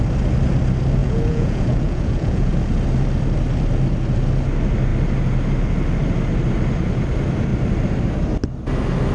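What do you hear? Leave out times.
Light high-wing aircraft's engine and propeller droning steadily during takeoff and climb, heard from inside the cabin.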